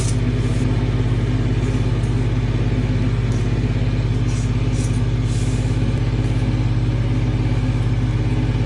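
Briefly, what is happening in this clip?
A steady low hum.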